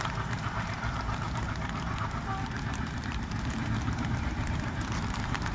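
Steady low rumble of an express train hauled by a WDM-3A diesel locomotive as it pulls away, under a hiss of rain with scattered sharp ticks.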